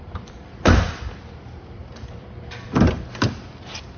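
A Lincoln Town Car's rear passenger door is shut with one solid thunk about a second in. About two seconds later come two shorter clacks as the front door's handle and latch are worked to open it.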